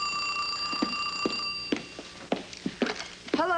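Telephone ringing once for about two seconds, then stopping. A few light knocks and clicks follow as the handset is handled.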